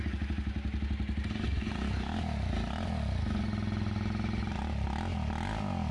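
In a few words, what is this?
motorcycle engine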